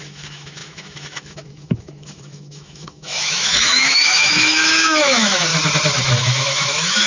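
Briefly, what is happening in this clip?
Short bursts of scrubbing on a small metal Beretta pistol part, with a few sharp clicks.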